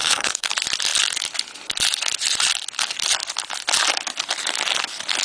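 2010 Panini Prestige football-card pack, its foil wrapper crinkling and tearing as it is opened by hand: a run of dense, irregular crackles that stops near the end.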